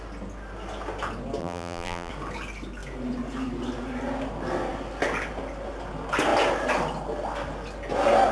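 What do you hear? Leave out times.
Water sloshing and splashing irregularly as a person wades through waist-deep water.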